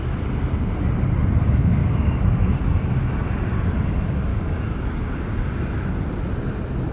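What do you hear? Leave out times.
Jet engines of an ANA Boeing 787 (Rolls-Royce Trent 1000s) as it lands and rolls out along the runway, a steady rumble and roar.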